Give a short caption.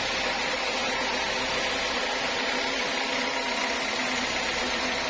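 Band sawmill running and sawing steadily lengthwise through a large hardwood log on its carriage, a continuous even whirring and hiss of blade and motor.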